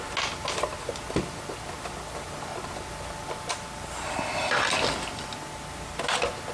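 Handling noise from a screwdriver and hands working at the perforated back panel of an old Silvertone tube radio: scattered light clicks and knocks, with a short scraping rustle about four and a half seconds in.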